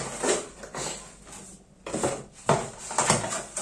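Cardboard box being dismantled by hand: flaps pulled apart and folded, giving a run of scraping, rustling snaps with a short lull about one and a half seconds in.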